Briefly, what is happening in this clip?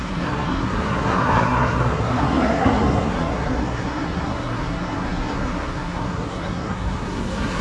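Road traffic passing close by: a steady rumble that swells as vehicles go past in several waves.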